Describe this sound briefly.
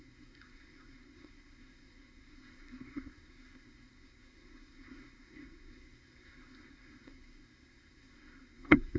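Kayak being paddled on choppy water.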